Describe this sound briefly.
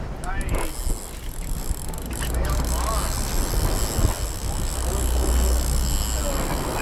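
Big-game conventional fishing reel clicking and whirring under load with a hooked sailfish on the line.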